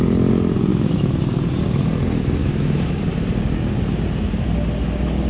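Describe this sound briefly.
Motorcycle and car engines running at a railway crossing.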